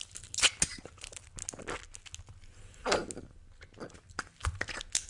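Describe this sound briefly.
Close-miked wet mouth sounds from sucking and licking a green apple candy: irregular smacks, clicks and slurps, some sharp and loud.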